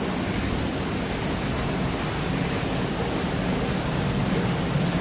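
Steady, even rushing noise with no clear events in it.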